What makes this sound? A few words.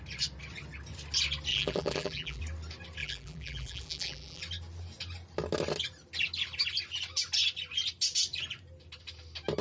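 cockatiel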